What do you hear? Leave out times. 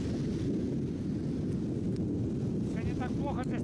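Steady low rumble of wind on the microphone and bicycle tyres on a wet, slushy road while riding.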